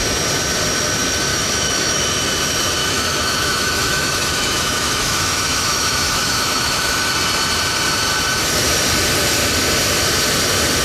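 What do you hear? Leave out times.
Four turbofan jet engines of a C-17 Globemaster III running at low power: a steady whine over a broad rushing noise.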